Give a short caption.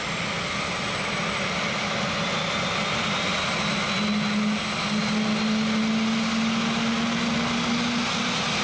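Kawasaki BK117 helicopter's twin turbine engines spooling up on the pad: a whine rises steadily in pitch while the sound grows louder.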